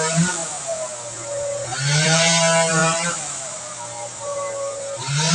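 NW258 two-stroke chainsaw running, its engine revved up twice for about a second each time and then dropping back.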